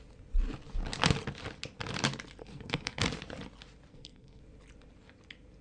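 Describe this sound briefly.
A person chewing crunchy snack chips.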